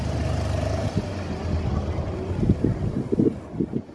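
Motorcycle ambulance's engine running steadily as it rides away, with gusts of wind on the microphone.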